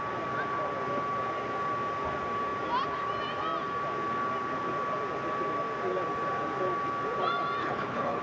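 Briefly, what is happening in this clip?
Scattered shouts and calls of young players during a football match, echoing under a large air-supported dome, over a constant hum with a steady whine, typical of the blower fans that keep such a dome inflated.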